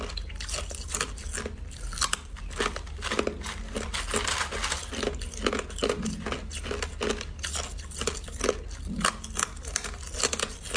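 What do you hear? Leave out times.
Chunks of hard clear ice crunched and chewed in the mouth, close to the microphone: a dense, unbroken stream of sharp cracks and crunches, over a low steady hum.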